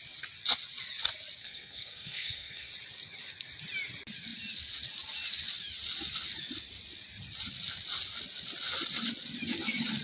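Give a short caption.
Young macaques shifting about on dry leaf litter while eating mango, the leaves rustling and crackling.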